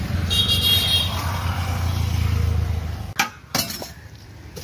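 A motor vehicle engine running with a low steady hum that fades out a little after three seconds in, with a brief high-pitched tone about half a second in. Two sharp clinks of metal utensils come about three and a half seconds in.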